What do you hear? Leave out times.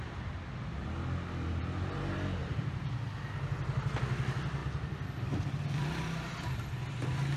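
Road traffic: a motor vehicle's engine humming steadily.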